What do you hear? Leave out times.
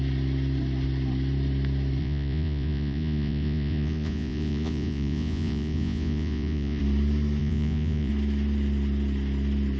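Rally car engine idling steadily while the car stands still.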